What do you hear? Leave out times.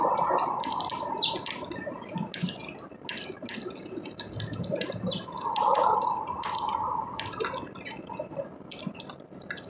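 Rain dripping on a plastic bird feeder: irregular sharp ticks scattered throughout.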